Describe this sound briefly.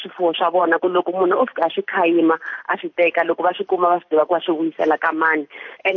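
Only speech: a man talking steadily.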